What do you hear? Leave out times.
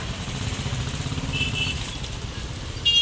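Motorcycle engines running as bikes pull away.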